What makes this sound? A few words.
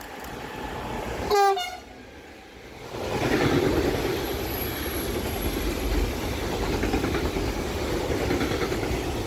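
freight train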